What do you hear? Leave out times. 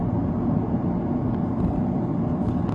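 Steady low background noise with a few faint rustles of trading cards being slid and handled.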